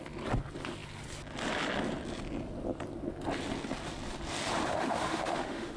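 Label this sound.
sponge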